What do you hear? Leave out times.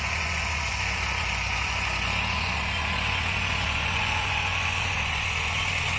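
Diesel farm tractor engine running steadily while pulling a rotavator through dry soil.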